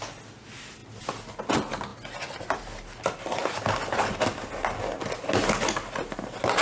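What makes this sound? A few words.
shrink wrap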